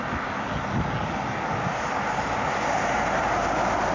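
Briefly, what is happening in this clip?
Lorries and cars passing one after another on a main road, each swelling and fading as it goes by, with wind buffeting the microphone.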